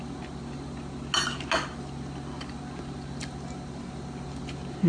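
A metal spoon clinking twice against a plate of rice, two sharp clinks in quick succession about one and a half seconds in, with a few faint ticks of utensils around them.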